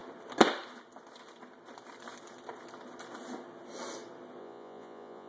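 Hand-handling noises as a new fuel filter is unpacked and fitted to a chainsaw's fuel line: a sharp knock about half a second in, then scattered light clicks and a brief rustle around four seconds in.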